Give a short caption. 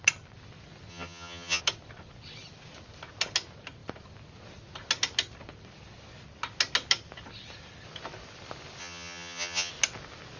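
Manual ratchet pipe threader cutting threads on a pipe.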